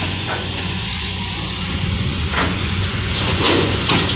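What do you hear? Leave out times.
Mahindra Yuvo 575 DI tractor's four-cylinder diesel engine idling steadily.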